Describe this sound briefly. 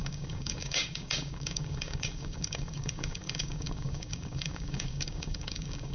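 Open fire burning with tall flames.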